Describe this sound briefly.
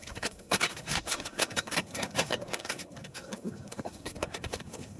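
Curtain being hung: light, irregular clicks and taps of curtain hooks and rail hardware, with soft fabric rustling between them.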